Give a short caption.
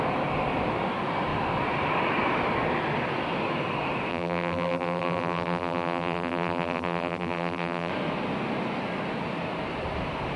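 Distant airliner jet engines running at low taxi power.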